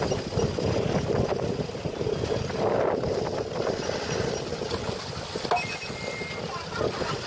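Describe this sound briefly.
Dump truck's diesel engine running while its hydraulic tipper bed rises and soil slides out of the bed, with scattered knocks of falling earth and stones.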